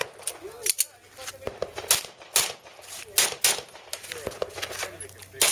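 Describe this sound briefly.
A handgun fired again and again: dozens of sharp shots, mostly in quick pairs and short strings, separated by brief gaps.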